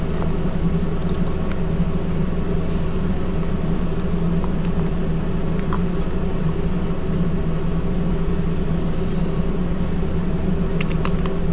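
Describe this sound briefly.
Hand crushing reformed gym chalk discs: scattered dry crunches and crumbles.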